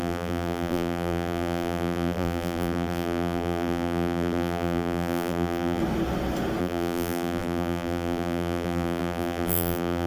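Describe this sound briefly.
Steady low machine hum in the background, with a few faint light clicks as screws of a car's plastic underbody cover are worked with a screwdriver.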